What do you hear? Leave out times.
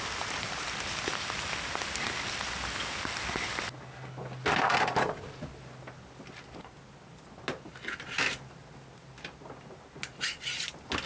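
Steady hiss of rain with small crackles from a campfire grilling skewered meat.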